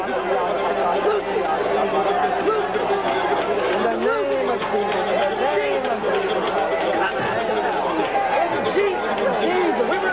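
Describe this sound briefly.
A group of people praying aloud in tongues all at once: many voices overlapping into a steady babble of unintelligible syllables.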